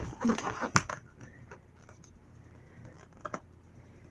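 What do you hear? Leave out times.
Toy packaging being handled.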